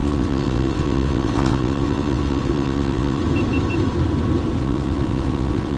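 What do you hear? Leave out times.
A steady mechanical hum, like a motor running at idle.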